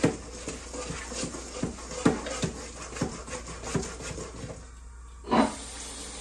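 Seasoned vegetables being mixed by hand in a stainless steel mixing bowl: irregular light knocks and rustles of the pieces against the metal, with one louder knock near the end.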